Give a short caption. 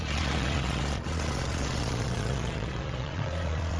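Ghazi tractor's diesel engine running hard under load while pulling a disc harrow through soil.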